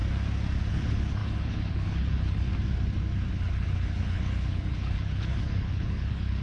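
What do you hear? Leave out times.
Suzuki GZ150 single-cylinder motorcycle engine running steadily at an even speed while riding, loud and unchanging, with a steady hiss of wind and road noise over it.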